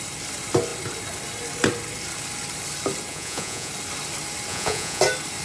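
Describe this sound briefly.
Steady hiss of water spraying from a kitchen faucet into a stainless-steel sink, with irregular sharp clanks and clinks of metal bowls knocked together and against the sink as they are scrubbed and rinsed.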